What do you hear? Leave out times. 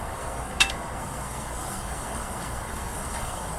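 Filet mignon steaks and halved romaine lettuce sizzling on a hot gas grill, with a few sharp clicks of metal tongs against the grate.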